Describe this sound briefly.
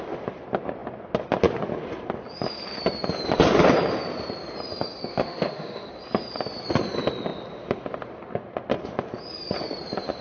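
Fireworks going off all over a town: a dense run of sharp bangs and crackles.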